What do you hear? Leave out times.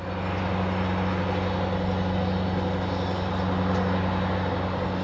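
Sierra Northern diesel locomotive running at low speed as it approaches.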